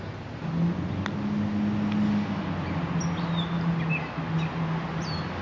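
A motor vehicle's engine running with a low, steady hum that comes in about half a second in and drops a little in pitch partway, with birds chirping over it in the second half and one sharp click near the start.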